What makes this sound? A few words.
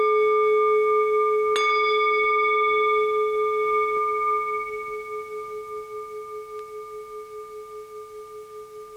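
singing bowl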